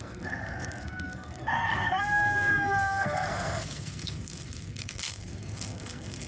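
A rooster crows once, a pitched call of about two seconds. A run of sharp clicks follows.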